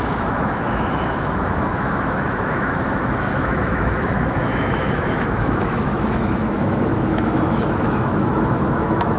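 Steady outdoor background noise: a constant low rush with no distinct event, with a few faint brief high tones and ticks over it.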